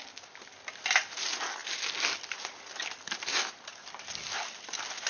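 Rustling and scraping of a quilted padded gambeson and armour being pulled on and handled, with a few sharper knocks.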